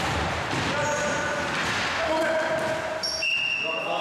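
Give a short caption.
Basketball bouncing on a wooden gym floor during play, with many short high-pitched sneaker squeaks and players calling out.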